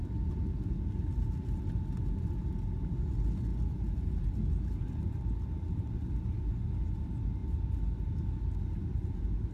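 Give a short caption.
Cabin noise of a Boeing 757-200 rolling on the ground after landing: a steady low rumble from the wheels and airframe, with a thin steady whine that drifts slightly lower in pitch.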